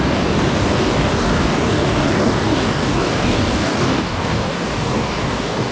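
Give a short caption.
Mountain stream rushing over smooth rock slabs, a steady hiss of whitewater.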